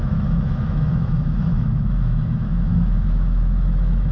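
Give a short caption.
A car driving at a steady pace, heard from inside the cabin: a continuous low rumble of engine and tyre noise.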